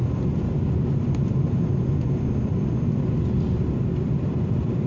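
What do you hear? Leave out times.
Steady airliner cabin noise during a low final approach: jet engine and airflow rumble heard from inside the cabin, with a faint steady hum running through it.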